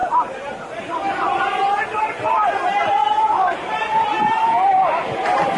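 Voices shouting and calling across a rugby league field, with several long held yells through the middle as play runs toward the try line. The calls grow louder near the end.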